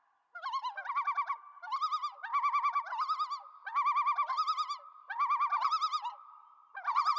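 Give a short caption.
Animal calls.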